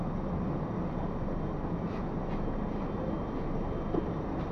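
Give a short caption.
City bus engine running steadily, heard from the doorway and inside the cabin as passengers board, with a few faint clicks and knocks.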